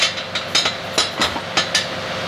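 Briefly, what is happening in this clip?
A tractor's diesel engine running steadily while the backhoe's steel parts knock and clank sharply against each other in irregular clusters as the arm is worked toward a bucket to line up its mounting pin.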